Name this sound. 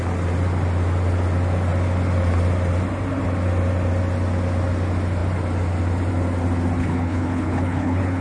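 excavator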